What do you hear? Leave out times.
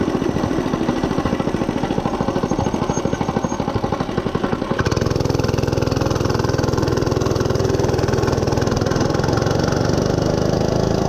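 Monster Moto 105 mini bike's small single-cylinder four-stroke engine running on the move.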